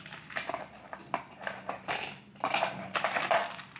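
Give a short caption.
Jewellery being handled: a rudraksha mala's metal bead caps and oxidised silver jhumka earrings clink and rattle.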